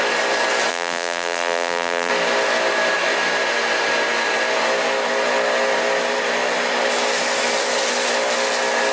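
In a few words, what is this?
vacuum cleaner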